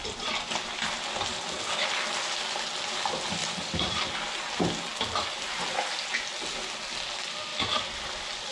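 Chicken frying in hot oil in a kadhai, with turmeric and red chili powder just added, sizzling and crackling steadily. A metal slotted spatula stirs through it, with a few sharper scrapes against the pan.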